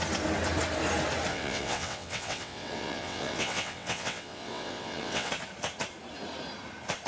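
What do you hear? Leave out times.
Locomotive-hauled passenger train approaching with a low rumble.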